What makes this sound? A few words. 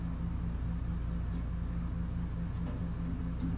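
machine hum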